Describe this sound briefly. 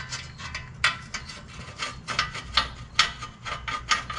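Sheet-metal brake dust shield scraping, rattling and clanking as it is pried and worked off a front wheel hub, with metal tools clinking in between.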